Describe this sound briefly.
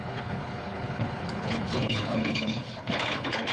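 Hydraulic excavator's diesel engine running under load as its bucket scrapes and knocks among broken concrete road slabs, with repeated clanks and a few short, high squeals.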